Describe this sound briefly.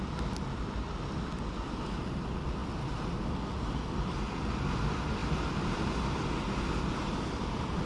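Steady road and engine noise heard from inside a moving car on a paved highway, with some wind noise.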